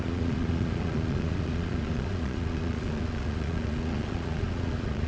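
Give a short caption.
Steady machine hum.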